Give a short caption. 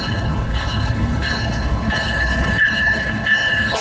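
Freight train and its diesel locomotives rolling past with a steady low rumble.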